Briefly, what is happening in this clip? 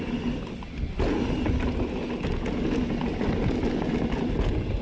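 Mountain bike riding down a rough dirt trail: a steady rumble of tyres over the ground, with constant rattling and small knocks from the bike.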